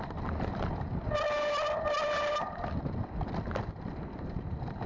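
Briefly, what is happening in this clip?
Mountain bike riding over a bumpy grass-and-dirt track, picked up by a camera mounted on the bike: steady tyre rumble and constant rattling.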